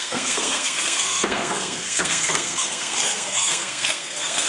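Radio-controlled monster trucks running across a concrete floor, their motors and tyres whirring, with a couple of sharp knocks about one and two seconds in as they hit the ramps.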